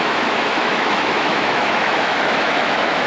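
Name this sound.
river water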